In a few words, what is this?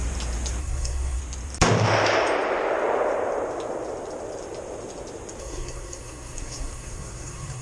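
rifle shot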